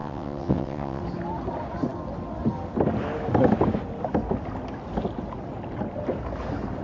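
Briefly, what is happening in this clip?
Kayak paddles dipping into calm water, with occasional sharper splashes as a tandem kayak is paddled along.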